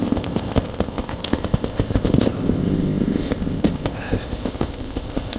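Trials motorcycle running at low revs as it rolls over rough grass, with frequent irregular clicks and knocks over the engine's low hum.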